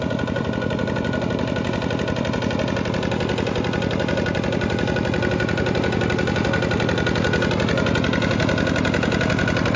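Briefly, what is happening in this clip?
Kubota walk-behind (two-wheel) tractor's single-cylinder diesel engine chugging steadily under plowing load, with a steady high whine over it. It grows louder as the tractor comes closer.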